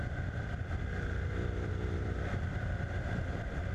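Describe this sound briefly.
BMW R1200R LC's liquid-cooled boxer twin engine running at road speed, rising in pitch as it accelerates and falling back a few times, over a steady rush of wind.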